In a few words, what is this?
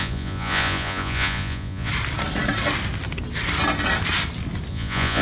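shovel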